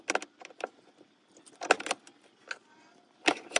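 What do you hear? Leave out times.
Small steel parts clinking and rattling against pliers and the jaws of a bench vise as they are bent by hand, in irregular bursts of metallic clatter.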